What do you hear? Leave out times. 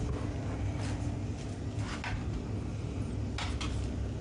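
Metal clunks and knocks as a tamped espresso portafilter is set into the group head of a Breville Infuser espresso machine, over a steady low hum.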